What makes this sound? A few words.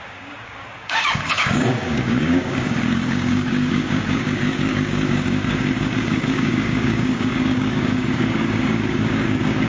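motorcycle engine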